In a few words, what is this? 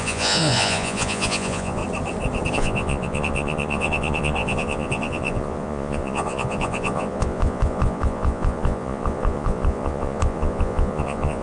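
pencil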